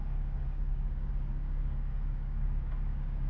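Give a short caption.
Car engine idling with a steady low hum while stopped at a light.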